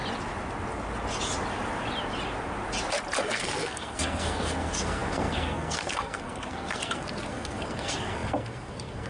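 Water sloshing and trickling in a plastic tub of lye solution as cast iron skillets are lowered into it, with a few light clicks of iron against the tub.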